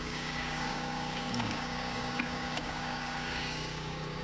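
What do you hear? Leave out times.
Steady drone of a running machine with a constant low hum.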